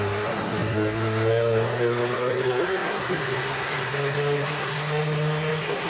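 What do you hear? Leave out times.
Turbocharged Ford Festiva's engine running hard under load on a chassis dyno, its pitch climbing slowly and steadily as the revs rise through a pull.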